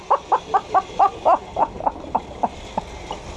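A person laughing hard: a long run of quick 'ha' pulses, about four a second, that slowly spread out and fade.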